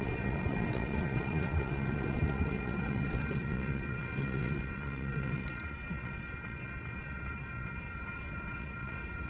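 An MTS light-rail trolley rolls past a railroad crossing with a low rumble that fades about five and a half seconds in, while the crossing's warning bell rings steadily over it. The bell stops shortly before the end as the crossing clears.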